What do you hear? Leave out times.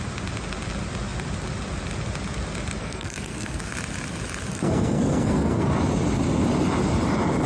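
Steady rush of a mountain stream.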